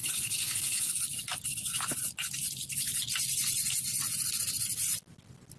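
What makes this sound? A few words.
wire brush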